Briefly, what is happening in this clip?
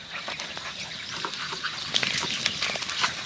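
Rabbit-hunting beagles giving short, scattered barks while they search for a lost rabbit track.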